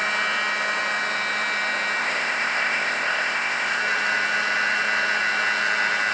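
SG668A two-way electric air pump, a small motor-driven blower, running steadily as it inflates an inflatable pool: a constant whine with a low hum underneath.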